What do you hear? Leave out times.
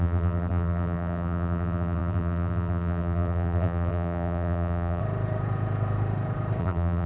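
Small engine of a Kellfri mini backhoe running steadily, driving the hydraulics as the arm digs.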